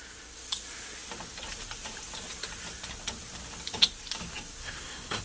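Scattered light clicks and taps as bare copper ground wires and a plastic push-in wire connector are handled, with one sharper click about three and a half seconds in.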